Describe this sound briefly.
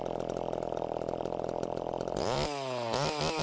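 Vintage Homelite Super Mini two-stroke chainsaw engine idling steadily.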